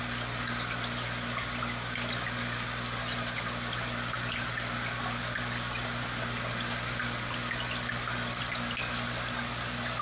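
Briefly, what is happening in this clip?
Aquarium bubbling: streams of air bubbles rising and breaking at the water surface with many small plinks and drips, over a steady low hum from the tank's pump.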